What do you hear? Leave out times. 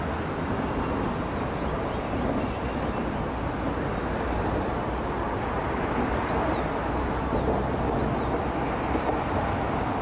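Steady rumble of traffic and engines.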